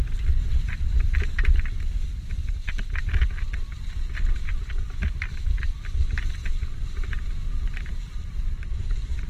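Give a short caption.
Wind rumbling on a bike-mounted camera's microphone while an electric mountain bike rides a rough trail, with the bike rattling and clicking over the ground throughout.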